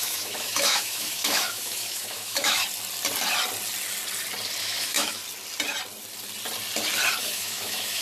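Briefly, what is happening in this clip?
Metal spatula stirring and scraping potatoes and pointed gourd in a nonstick kadai, with a steady frying sizzle from the spiced oil and frequent sharp scrapes and clicks.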